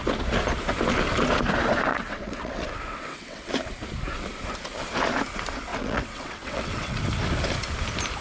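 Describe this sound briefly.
Mountain bike descending rough, muddy singletrack: tyres and frame rattling over dirt, roots and rocks, with wind on the microphone and the rear freehub ticking fast in stretches while coasting.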